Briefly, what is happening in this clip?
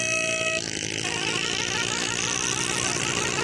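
Motorcycle and tractor engines running and revving.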